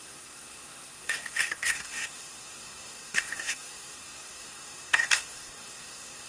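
Small hard parts of a stereo microscope clicking and rattling against each other as they are handled and fitted, in three short bursts with a slight metallic ring. The first burst is the longest.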